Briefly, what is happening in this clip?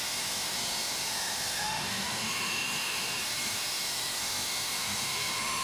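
Rotary rescue saw cutting through a car's sheet metal with a loud, steady grinding whine. Its pitch sags and recovers a couple of times as the blade bites.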